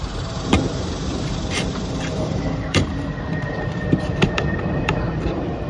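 A handful of sharp plastic clicks and knocks as cut pieces of PVC pipe are pressed and fitted into the holes of a 4-inch PVC pipe, the loudest about three seconds in, over steady low background noise.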